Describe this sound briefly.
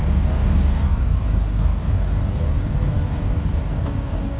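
Scania bus engine driving the bus along, heard from inside the passenger saloon as a heavy low drone with road noise.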